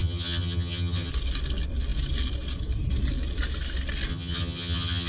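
Steady low rumble inside a car's cabin, with faint small clicks and rustles over it.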